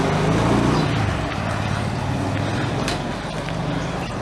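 A motor engine running off-screen, with a low, steady hum that shifts in pitch and fades somewhat after the first second.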